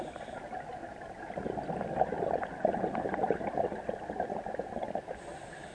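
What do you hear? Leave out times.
Scuba regulator breathing underwater.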